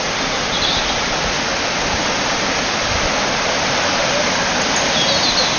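Steady rushing of a fast mountain stream running high and strong with winter flow. A couple of faint high chirps come about half a second in and again near the end.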